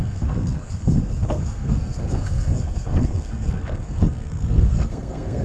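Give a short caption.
Uneven low wind rumble on the microphone, with water slapping against the hull of a bass boat.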